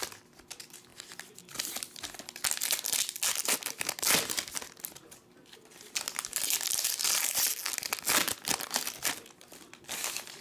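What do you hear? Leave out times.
Foil wrappers of 2013 Panini Elite football card packs being torn open and crinkled by hand, in repeated bursts with short quieter pauses between.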